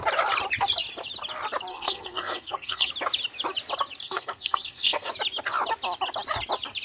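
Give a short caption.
A flock of native chickens clucking and chirping while feeding on corn, a dense, continuous run of quick, high calls.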